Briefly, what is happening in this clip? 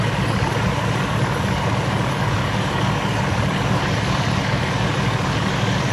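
Fire engine's diesel engine running steadily, an even low drone with a hiss over it.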